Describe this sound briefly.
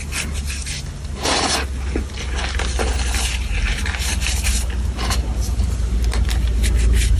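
Bare hands squeezing and crumbling soft, powdery gym chalk and its small chunks: a run of soft crunches and rubbing scrapes.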